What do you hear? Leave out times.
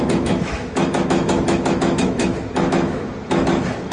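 CNC electric servo turret punch press punching sheet metal.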